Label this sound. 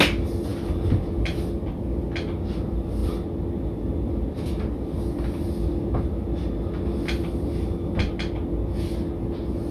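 person exercising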